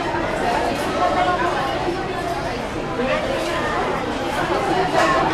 Speech > Conversation / Crowd
250802 120416 PH Rush hour in a Filipino restaurant
Rush hour in a busy Filipino restaurant. I mad this recording in Mang Inasal restaurant, in SM Batangas shopping mall, at lunch time. One can hear lots of customers ordering and paying, while the staff of the restaurant make its best to deliver the dishes on time and satisfy everyone ! Recorded in August 2025 with a Zoom H5studio (built-in XY microphones). Fade in/out applied in Audacity.
restaurant, crowd, busy, dishes, kids, noise, counter, women, people